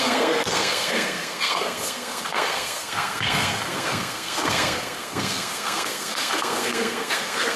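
Sharp snaps and thumps from karate kata (Bassai Dai) being performed: stiff gi fabric snapping on strikes and bare feet stepping and planting on a wooden sports-hall floor, a dozen or so irregular hits with the loudest about three seconds in. The hits ring on in the reverberation of a large hall.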